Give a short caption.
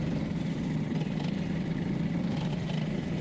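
Racing go-kart engines running at low, steady revs, the camera kart's own engine loudest, as the karts roll slowly around a dirt track.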